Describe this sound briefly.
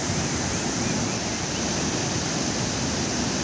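Water rushing through the open spillway gates of a dam and churning in the river below: a loud, steady rush with no letup.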